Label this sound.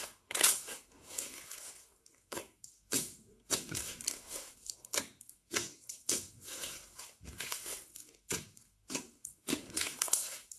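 slime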